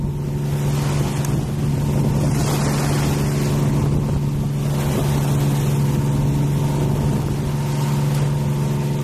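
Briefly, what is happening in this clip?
Strong gusting wind buffeting the microphone and tossing the trees, over a steady engine drone from a boat on the river.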